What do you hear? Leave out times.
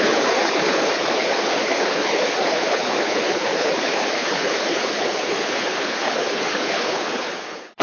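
Rushing water of a rocky stream cascading over stones, a steady loud hiss of white water.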